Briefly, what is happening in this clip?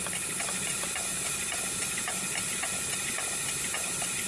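Model steam engine running steadily and driving a small generator by belt: a continuous hiss with a regular, light ticking.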